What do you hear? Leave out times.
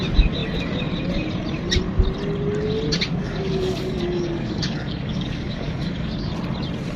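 Outdoor ambience with birds chirping, a few sharp light clicks and taps from handling a wire clothes hanger.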